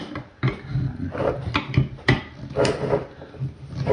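Screwdriver tips prying and levering at a seized plastic car side-mirror assembly: irregular clicks, knocks and scraping as the stuck parts are forced.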